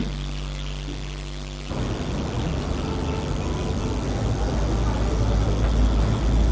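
A steady low hum of indoor room tone gives way, about two seconds in, to a low rumble of outdoor street ambience, which grows louder toward the end.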